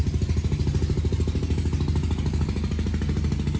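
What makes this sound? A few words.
engine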